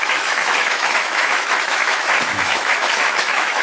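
Studio audience applauding steadily after a punchline, dense clapping with no break.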